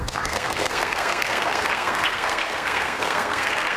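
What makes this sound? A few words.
audience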